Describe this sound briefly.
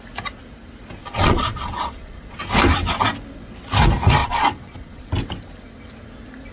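Chef's knife cutting napa cabbage kimchi on a plastic cutting board: a series of separate cuts at an uneven pace.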